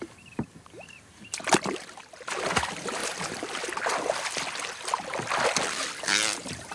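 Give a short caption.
Water splashing and sloshing around a wooden boat as a man wades beside it, with scattered sharp knocks.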